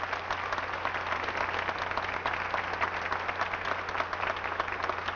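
Audience applauding steadily, the dense clatter of many hands clapping.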